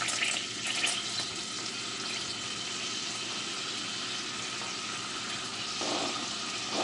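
Melted butter sizzling steadily in a saucepan as sliced hot dog rounds are dropped into it, with a few brief louder bursts as more pieces land.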